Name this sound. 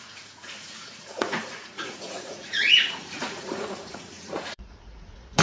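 parrot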